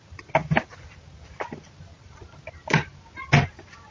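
Pliers and copper wires clicking and knocking against a plastic conduit junction box as the wires are gripped and pulled: a quick pair of light clicks about half a second in, then three louder knocks spaced through the last second and a half.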